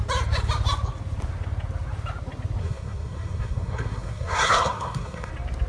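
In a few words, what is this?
chicken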